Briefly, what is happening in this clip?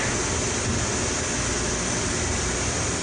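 Thermoforming machine cycling.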